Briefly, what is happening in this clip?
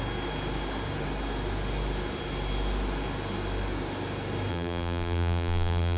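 Jet aircraft turbines running on a flight line: a steady rushing noise with a high whine held on several steady pitches.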